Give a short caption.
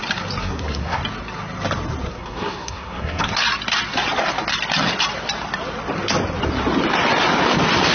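Excavator's diesel engine running while the machine tears at a stone barn, with repeated cracks and crashes of breaking masonry and timber.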